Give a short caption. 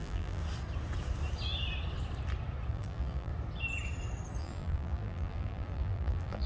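A bird calling repeatedly.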